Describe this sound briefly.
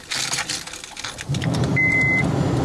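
A few scattered clicks.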